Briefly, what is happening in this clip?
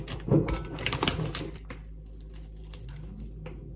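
Kitchen prep sounds: clinks and knocks of things set down and handled on a counter and plastic cutting board.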